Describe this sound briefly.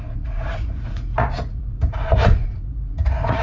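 Kitchen knife cutting a turnip into cubes on a wooden cutting board: irregular knocks of the blade hitting the board, mixed with short sawing strokes through the root.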